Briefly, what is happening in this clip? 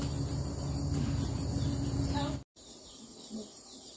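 Insects chirping in fast, evenly pulsed, very high-pitched trains over a steady low background rumble.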